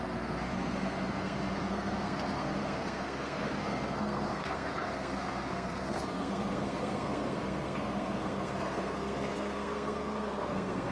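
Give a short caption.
Diesel engine of an amphibious excavator running steadily as it digs and reaches with its long arm.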